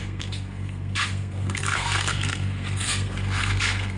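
Plastic wrapping crinkling in short rustles as the bagged pH meter parts are handled, after a sharp knock right at the start.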